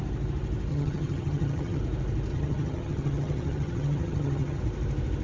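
Sailing yacht's auxiliary engine idling steadily, an even low drone.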